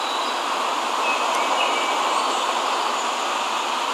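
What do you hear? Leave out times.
Steady background noise of a city street at dusk heard through an open window.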